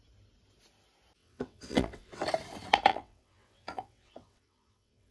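A wooden rolling pin and a round wooden rolling board, along with a plastic food container, being set down and handled on a hard floor: a series of short wooden knocks and clatters with some scraping between them, starting about one and a half seconds in.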